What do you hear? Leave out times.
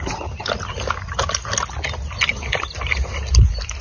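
Retriever puppies eating dry kibble from a stainless steel bowl, with many small crunching and chewing sounds and kibble clicking in the bowl.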